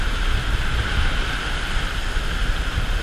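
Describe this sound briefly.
A sailing yacht under sail at about 8 knots: a steady rush and hiss of the bow wave and spray foaming along the hull, with a low, uneven rumble of wind buffeting the microphone.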